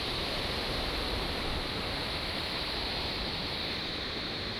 長光, Changbin Township - sound of the waves
sound of the waves